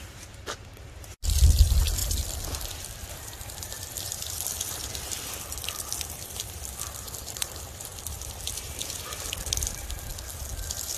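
Water spraying in a thin jet from a nozzle on a tee fitting of a black sprinkler hose, a steady hiss with light spattering, starting about a second in with a low rumble. The hose is being test-run to check that every nozzle sprays before it is hung from a greenhouse ceiling.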